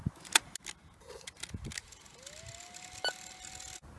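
Buttons on an Aiwa HS-PX580 portable cassette player clicking under a finger: a sharp click with a brief beep at the start, a few lighter clicks, and another short beeping click about three seconds in. A faint whine rises and then holds steady for about a second and a half in the middle.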